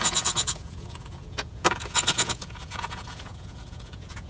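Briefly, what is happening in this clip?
Hands and tools working the old radiator loose in a BMW E46's engine bay.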